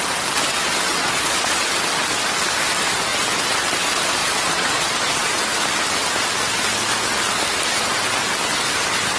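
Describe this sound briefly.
Light, steady drizzle falling on wet ground: an even hiss.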